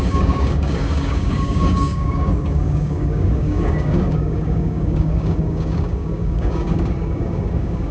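Enoshima Electric Railway train running slowly, heard from the cab: a steady low rumble of wheels on rail and running gear as it gathers speed from about 15 to 20 km/h.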